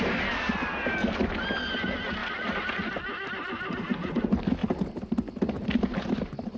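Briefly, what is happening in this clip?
Horses galloping, with hoofbeats.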